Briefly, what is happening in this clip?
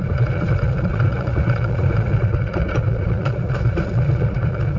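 Steady rumble of a slow-moving steam locomotive's running gear and wheels on the rails, heard from low on its frame, with no clear exhaust beat.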